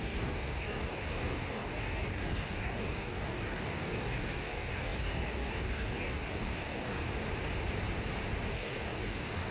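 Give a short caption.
Fountain water pouring from square concrete spouts and falling into its pool: a steady, unbroken rush and splash.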